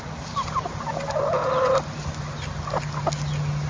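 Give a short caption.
Hens pecking cracked corn from a bare hand: scattered sharp pecks.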